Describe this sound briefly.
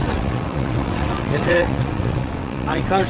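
Steady low engine and road rumble heard inside the cabin of a moving vehicle on a highway, with people talking over it.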